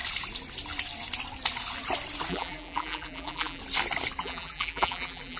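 Bare feet wading through shallow muddy water, with irregular splashes and squelches of wet mud.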